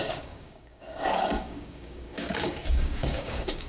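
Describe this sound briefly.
Fingerboard ridden by hand on a wooden desk and ramp.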